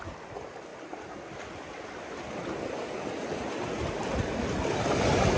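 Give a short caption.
Sea surf washing ashore with wind on the microphone.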